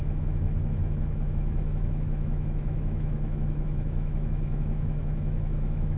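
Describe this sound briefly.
Hino Selega coach's diesel engine running steadily, heard from inside the passenger cabin as a low drone with road rumble.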